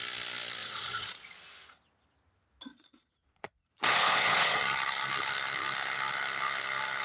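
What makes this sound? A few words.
impact driver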